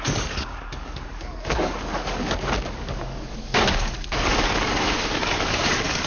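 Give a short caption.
Dense bursts of gunfire from a film action scene's soundtrack, shots running together with heavy booms and a few short lulls.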